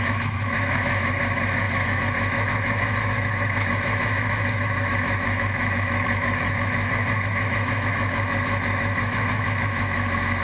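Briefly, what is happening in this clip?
Motorcycle engine idling steadily, loud and close to the microphone.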